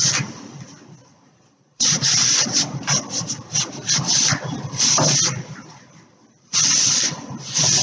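Quick scrubbing and wiping strokes against the wood of an unfinished china cabinet as gel stain is rubbed in by a gloved hand. The strokes come in three runs separated by two short pauses.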